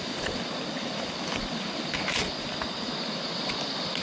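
Steady high-pitched drone of insects, with a short rustle about two seconds in and a sharp click near the end.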